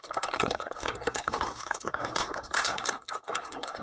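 Pliers scraping and clicking on the plastic cable gland of a welding machine's power cord as it is pried and twisted loose from the casing: a run of irregular small clicks and crackles.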